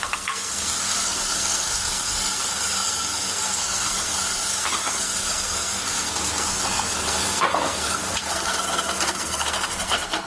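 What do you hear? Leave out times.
Ceramic disc pulverizer running steadily, a hissing, grinding noise over a low motor hum, as graphite ore is put through it again.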